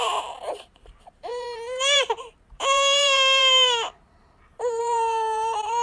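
An infant crying: four drawn-out wails of about a second each, with short breaths between them.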